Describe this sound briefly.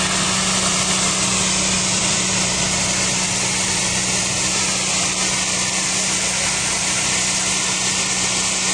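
Hot-water pressure washer jet spraying hard onto a concrete floor to strip heavy carpet glue: a steady, loud hiss over a steady low hum from the machine.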